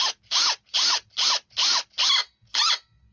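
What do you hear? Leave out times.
Cordless drill driving screws into a wooden board on log posts, run in short trigger bursts.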